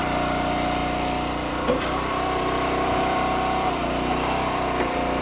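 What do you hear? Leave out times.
Atlas 40V brushless battery chainsaw cutting through pallet boards in two bursts, its whine dropping in pitch under load. It stops dead to near silence each time the trigger is let off.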